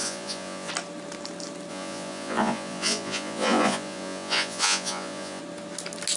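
About half a dozen sharp clicks and knocks at uneven intervals: PVC shot tubes being pushed into the arm cannon's brass quick-disconnect fittings, with the hard plastic-and-metal frame knocked about in the hands.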